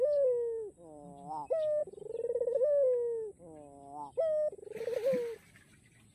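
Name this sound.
dove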